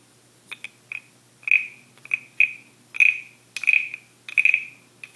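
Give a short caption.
Wooden croaking frog (frog guiro) played by scraping its stick along the ridged back.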